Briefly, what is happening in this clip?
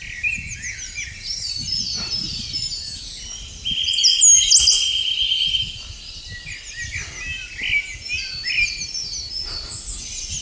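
Woodland birds singing, several songs overlapping.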